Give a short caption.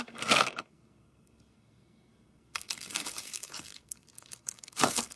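Handling noise from plastic drill pens and their plastic packaging in a cardboard box. There are two stretches of crinkling and rustling.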